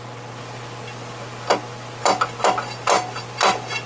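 Five sharp metallic knocks about half a second apart, beginning a little before halfway: a rod being rammed through a South Bend lathe's headstock spindle to drive out a tapered lap stuck fast in the MT3 spindle taper.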